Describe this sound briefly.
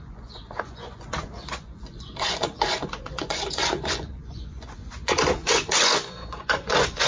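Hand socket ratchet clicking in a series of short strokes as nuts and a bolt are tightened on a two-stroke mower's flywheel cover.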